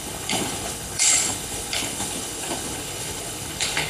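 Wooden chopsticks tapping and clicking against an aluminium pot while stirring a braise: a few scattered sharp taps, the loudest about a second in with a brief ring.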